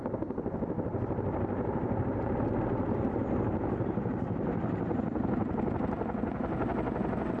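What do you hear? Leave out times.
CH-47 Chinook tandem-rotor helicopter flying in and coming low overhead: continuous rotor and turbine engine noise that grows brighter as it closes.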